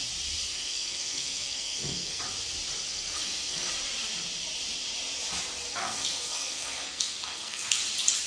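Handheld shower head spraying water onto a glass shower door and tiled floor as a rag wipes the glass, a steady hiss of spray. A run of short sharp sounds comes in near the end.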